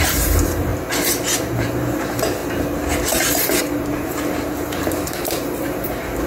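A spatula stirring thick melted chocolate in an Oster electric rice cooker's inner pot: irregular scrapes and soft knocks against the pot, the loudest about three seconds in, over a faint steady hum.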